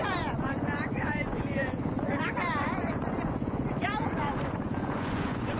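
Motorcycle engines running as the bikes ride along, a steady rapid low pulsing rumble, with riders' voices calling out over it.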